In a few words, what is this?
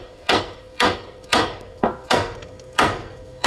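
hammer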